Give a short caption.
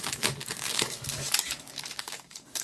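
Clear plastic bag crinkling and rustling in irregular crackles as a stack of comic books is worked out of it by hand.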